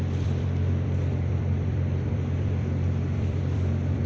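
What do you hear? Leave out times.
Steady low hum of a DP offshore vessel's diesel machinery running, heard on its open deck, with an even hiss over it that does not change.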